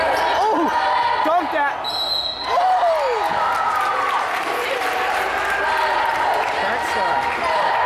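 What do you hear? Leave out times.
Gym noise at a high school basketball game.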